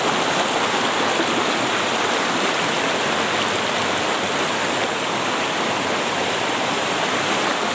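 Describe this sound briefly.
Shallow rocky stream rushing over boulders and small cascades: a loud, steady noise of running water.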